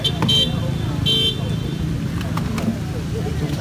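Voices talking in the background over a steady low rumble, with two short high-pitched beeps in the first second and a half.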